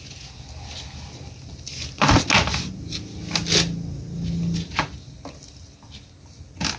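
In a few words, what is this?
rustling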